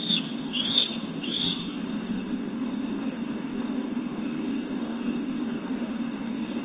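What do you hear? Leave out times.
Steady low outdoor rumble.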